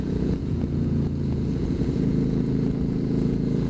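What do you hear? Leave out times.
Motorcycle engine heard from the rider's own bike.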